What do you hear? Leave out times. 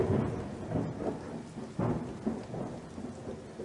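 Thunderclaps over steady rain.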